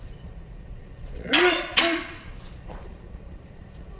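Two short kiai shouts from kobudo practitioners, about half a second apart and about one and a half seconds in. Each is a brief yell whose pitch rises and then falls.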